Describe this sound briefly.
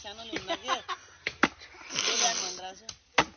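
An axe chopping into a felled log.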